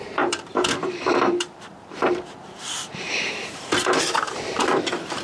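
Metal stepladder clanking and knocking as it is handled and climbed: a string of irregular sharp clanks, a few ringing briefly.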